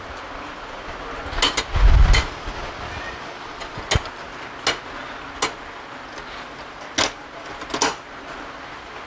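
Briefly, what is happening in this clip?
An aluminium alloy motorcycle top box being seated and shifted on its mounting base plate: a string of sharp, irregular clicks and knocks from the case and its latch parts.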